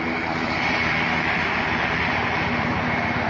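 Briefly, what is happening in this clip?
UH-60 Black Hawk helicopter running on the ground, its twin turboshaft engines and rotor making a steady noise with a low hum.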